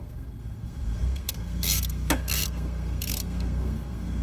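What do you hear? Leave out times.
A socket ratchet with an extension turning a bolt.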